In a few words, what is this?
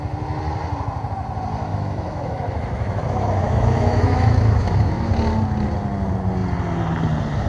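quad bike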